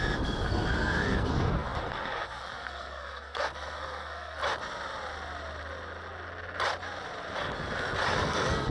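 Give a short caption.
Team Associated RC8.2e electric 1/8-scale buggy driving, its motor whining up and down in pitch with the throttle over tyre noise on loose asphalt, with sharp knocks from bumps.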